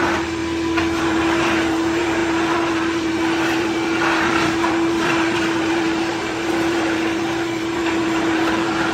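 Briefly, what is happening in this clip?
Ridgid 16-gallon wet/dry shop vacuum running with a steady motor whine, the rush of air swelling and easing as the floor nozzle is swept over wood shavings and leaves on a concrete floor.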